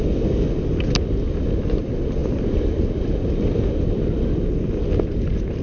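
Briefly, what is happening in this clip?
Loud, muffled rumble of wind buffeting and trail vibration on a helmet-mounted action camera during a fast ride down a rough dirt trail.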